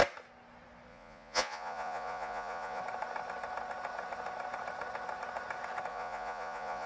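Old film projector running: two sharp clicks, then from about a second and a half in a steady, fast mechanical clatter over a hum.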